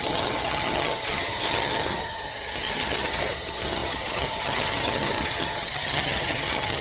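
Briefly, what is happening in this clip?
String trimmer running steadily at high speed with a wavering whine, its spinning line hissing as it cuts grass around tree trunks.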